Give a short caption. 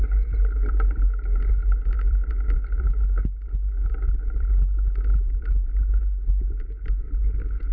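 Mountain bike riding fast over bumpy grass, heard through a camera mounted on the bike: heavy wind buffeting on the microphone and tyre rumble, with frequent knocks and rattles as the bike hits bumps.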